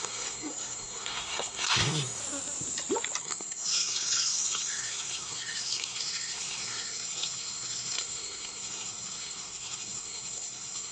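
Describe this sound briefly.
Steady, high-pitched insect drone from the riverside forest, faint throughout.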